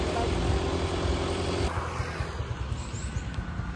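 Off-road 4x4 vehicle engine running with a rapid low pulsing. About two seconds in the sound cuts to a quieter stretch of the same low engine pulsing.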